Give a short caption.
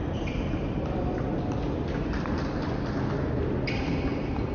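Table tennis rallies: the ball clicks sharply off the bats and the table in quick exchanges, with short high squeaks scattered through them, over the hum of a large sports hall.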